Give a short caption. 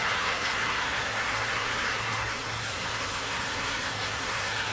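New Holland CR10.90 combine harvesters running at work in wheat: a steady engine drone under a dense rushing hiss from the threshing and straw-handling machinery, with a thin high whine held throughout.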